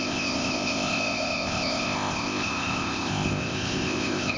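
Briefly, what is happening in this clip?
5 hp engine of a CY80 walk-behind power tiller running while its six rotary tilling blades work through weeds.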